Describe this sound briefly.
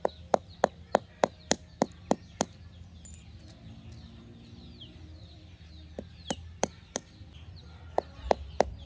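Hammer tapping a small nail into the base of a glazed ceramic pot to punch a drainage hole.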